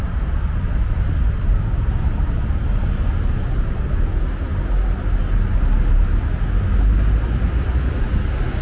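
Low, steady rumble of distant city traffic.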